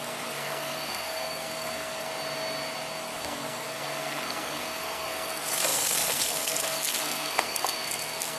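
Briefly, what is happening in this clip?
HART vacuum cleaner running on carpet.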